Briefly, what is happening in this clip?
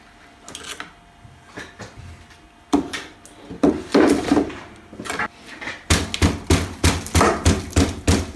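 Wooden form board and paper-wrapped tube being worked loose from hardened homemade refractory cement.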